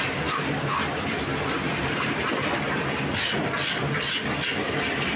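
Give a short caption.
An engine running steadily, with short clattering knocks throughout.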